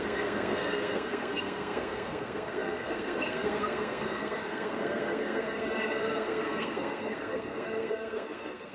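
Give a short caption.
Amtrak Superliner passenger cars rolling past on departure: a steady rumble of steel wheels on the rails with a held wheel squeal and a few faint clicks.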